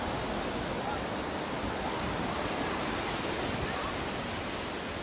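Sea waves washing in a steady, unbroken rush, with wind.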